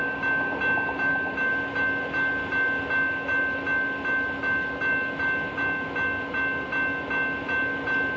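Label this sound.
railroad bell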